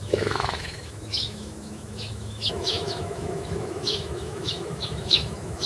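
House sparrows chirping faintly: about ten short, high chirps at uneven intervals, the loudest about four and a half seconds in. A faint steady hum comes in about two and a half seconds in.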